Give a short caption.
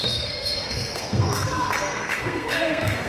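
A basketball dribbling on a hardwood gym floor.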